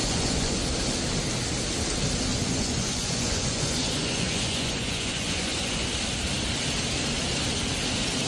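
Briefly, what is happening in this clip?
Torrential, wind-driven rain pouring down in a violent storm: a dense, steady hiss with no breaks.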